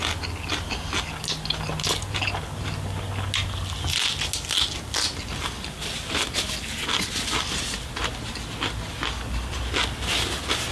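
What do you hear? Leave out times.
Close-up chewing and crunching of a lettuce-leaf pork wrap, with irregular wet mouth clicks.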